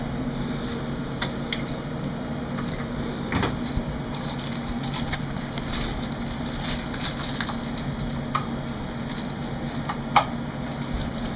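Scattered small clicks and rustles of a small object being handled, over a faint steady low hum of room tone. The sharpest click comes a little before the end.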